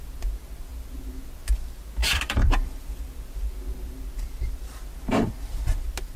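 Small plastic Plus-Plus building pieces clicking as they are handled and snapped together: a quick cluster of clicks about two and a half seconds in, the loudest, and a couple of softer clicks later on.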